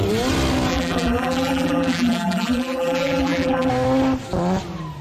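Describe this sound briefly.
Rotary-engined race cars revving hard through burnouts, the engine note wobbling up and down as the throttle is worked, with tyre squeal.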